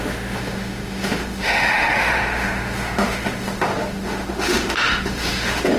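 Cardboard reel box being handled and opened by hand: scattered taps, clicks and scrapes with a brief rustle about two seconds in, the sharpest knock about five seconds in.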